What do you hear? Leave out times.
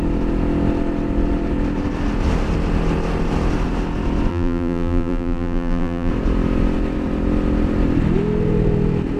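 Kawasaki Ninja 400 parallel-twin engine, on its stock exhaust, accelerating hard with rising pitch.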